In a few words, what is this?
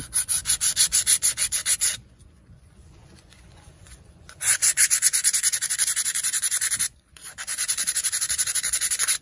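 sandpaper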